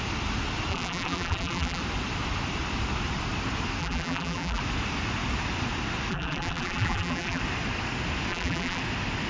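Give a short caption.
Waterfall rushing steadily as white water pours down a rocky channel into a pool.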